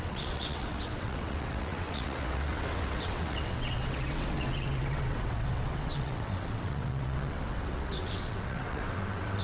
Qingyun Rd., Tucheng Dist., New Taipei City - Next market
Next market, Birds singing, Chicken sounds, Traffic Sound
Zoom H4n +Rode NT4
New Taipei City, Taiwan, 16 February 2012, 16:10